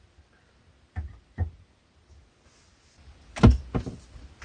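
Hatchet knocking against a split-wood leg on a wooden chopping block: two lighter knocks just over a second in, then a louder cluster of three knocks in the second half.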